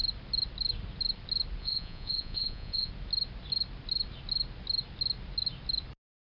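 A cricket chirping faintly and steadily, about two and a half chirps a second, over a low rumble. It cuts off suddenly near the end.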